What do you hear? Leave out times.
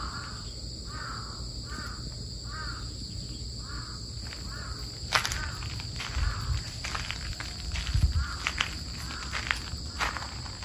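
Outdoor ambience: a steady high-pitched drone of insects.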